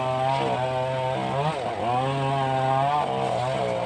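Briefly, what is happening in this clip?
Homemade engine-driven circular sawmill running and ripping a log, its pitch repeatedly sagging and recovering as the blade takes the load of the cut.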